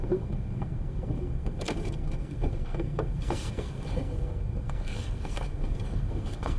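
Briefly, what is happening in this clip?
Irregular light clicks and taps from hands handling ribbon cables and plastic parts at an opened inkjet printer's circuit board, over a faint low hum.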